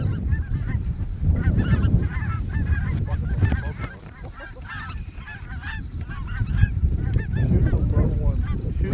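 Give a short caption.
A large flock of snow geese calling, a dense, overlapping chorus of high, yelping honks. A strong, uneven low rumble of wind on the microphone lies under the calls.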